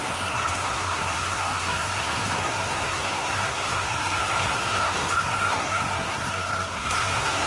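Chevrolet 327 small-block V8 in a 1957 Chevrolet station wagon idling steadily, with a thin, steady high whine over the engine note.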